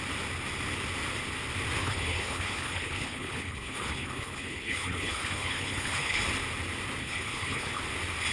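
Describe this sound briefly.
Steady wind rushing over the microphone of a camera on a moving motor scooter, with the scooter's engine and road noise running underneath.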